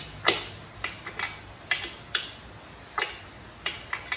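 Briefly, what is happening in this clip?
Hand tool working the rear chain adjuster bolt of a Kawasaki KX450F dirt bike: a string of sharp, irregularly spaced metal clicks as the adjuster is turned a few times to take up a slack drive chain.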